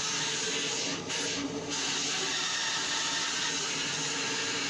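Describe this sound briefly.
Old bandsaw running steadily while its blade cuts through a bark-covered firewood log.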